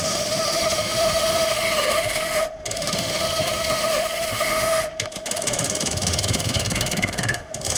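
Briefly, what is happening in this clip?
Wood lathe running with a steady hum while a hand-held turning tool cuts into a spinning wood blank, giving a continuous rasping scrape, broken by many brief gaps.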